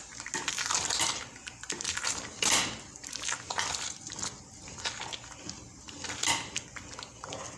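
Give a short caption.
Wooden spoon stirring and mashing thick rice in a stone-coated pot, scraping and knocking against the pot's sides in irregular strokes, with a few sharper knocks.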